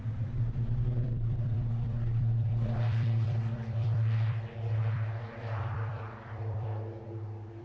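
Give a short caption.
Diamond DA-42 Twin Star's two propeller engines at takeoff power on the takeoff run and climb-out.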